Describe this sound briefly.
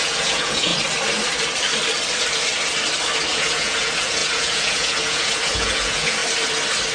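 Tap water running steadily into a bathtub as it fills.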